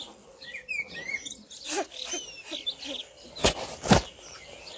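Songbirds chirping and singing, with many short whistled notes. Two sharp knocks about half a second apart come just past the middle and are the loudest sounds.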